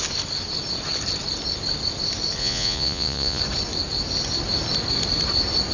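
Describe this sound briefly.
Crickets chirping in a steady chorus of high, pulsing trills.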